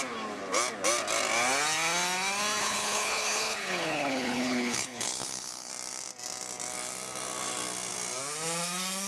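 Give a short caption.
1/5-scale HPI Baja's two-stroke petrol engine running hard around a dirt oval.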